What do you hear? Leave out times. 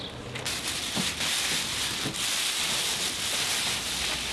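Large plastic bag rustling and crinkling in uneven swells as it is pulled off a whole pig carcass.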